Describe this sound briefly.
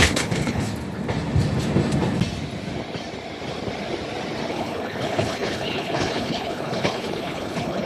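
Passenger train running slowly out of a station, heard from the coach doorway: a steady rumble of wheels on rail with irregular clicks over rail joints and points.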